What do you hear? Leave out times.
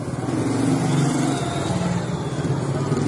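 A motor vehicle's engine running close by.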